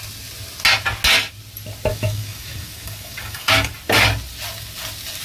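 A wooden spatula stirring dry-fried masala in a nonstick frying pan: two pairs of short, loud strokes against the pan, about a second in and again near four seconds, over a faint sizzle.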